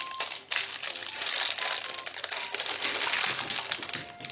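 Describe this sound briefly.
Clear plastic wrapper crinkling in the hands as it is peeled off a lump of paw-print impression clay: a dense, irregular run of crackles.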